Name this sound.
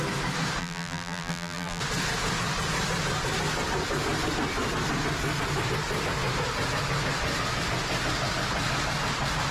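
steam train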